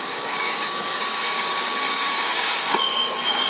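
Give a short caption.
Household vacuum cleaner with a narrow crevice-tool attachment starts abruptly and runs steadily, sucking debris off a car's carpeted floor. Its steady whine wavers slightly in pitch as the nozzle moves over the carpet.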